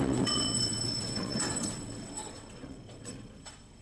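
Older Lancaster hydraulic elevator's arrival bell ringing once, a clear tone held for about a second, just after the call button is pressed. The car doors slide open with a fading rumble.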